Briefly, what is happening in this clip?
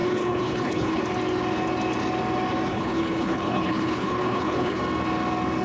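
An engine running steadily at a constant speed, with a steady whine in it.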